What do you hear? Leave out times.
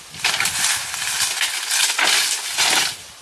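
Rustling and scraping with light clicks and knocks as a person climbs through a lashed wooden and bamboo frame, in two bursts.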